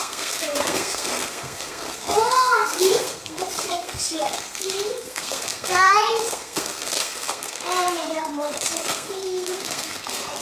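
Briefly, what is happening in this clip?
Children's voices chattering, mostly unintelligible, with the crinkle of plastic candy wrappers and chip bags being handled.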